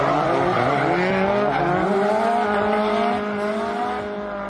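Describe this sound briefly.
Drift cars sliding in tandem, their engines revving up and down on and off the throttle over tyre squeal.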